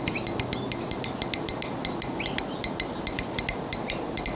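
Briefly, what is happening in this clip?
Close-miked ASMR tapping.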